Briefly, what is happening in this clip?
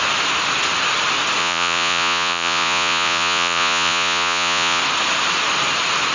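Heavy rain falling steadily on trees, bushes and lawn.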